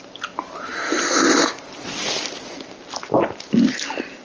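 A faint slurp of espresso sipped from a small cup, lasting under a second, followed by small mouth and lip sounds.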